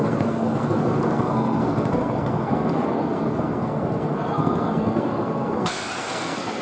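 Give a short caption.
Standing electric train humming steadily.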